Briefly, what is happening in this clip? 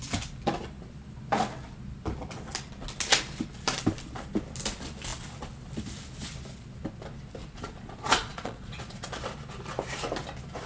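Hands handling and unwrapping trading-card blaster boxes: irregular crinkling of plastic shrink-wrap with sharp crackles and taps of the cardboard boxes, over a low steady hum.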